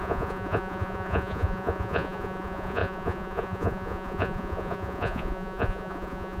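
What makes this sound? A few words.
stones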